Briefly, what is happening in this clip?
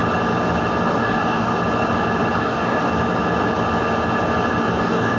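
A steady machine hum with several constant tones, unchanging and without breaks.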